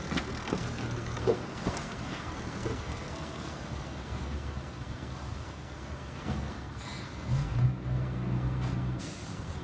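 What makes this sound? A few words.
diesel locomotive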